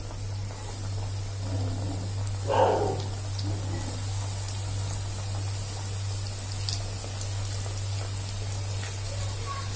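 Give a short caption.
Battered chicken pieces deep-frying in hot oil, a steady sizzle.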